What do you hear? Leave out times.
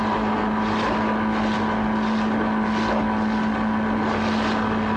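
Outboard motor on a small open boat running at a steady pitch while the boat cuts through choppy water, with repeated short splashing hisses.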